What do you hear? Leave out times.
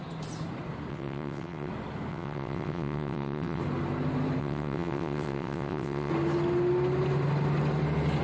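Nissan Diesel KL-UA452KAN city bus heard from on board while driving.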